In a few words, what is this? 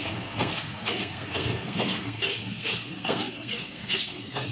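powder in mug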